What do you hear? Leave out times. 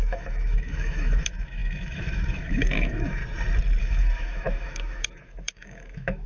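Wind buffeting a bicycle-mounted camera's microphone, with road and traffic noise and scattered rattling clicks while riding.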